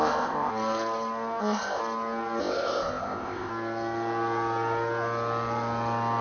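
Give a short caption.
35cc MLD two-stroke petrol engine and 20x8 propeller of a radio-controlled Slick 540 aerobatic plane in flight.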